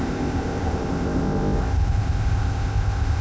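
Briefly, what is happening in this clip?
Steady low drone of an aircraft's engine and rotor noise, as heard aboard while filming from the air.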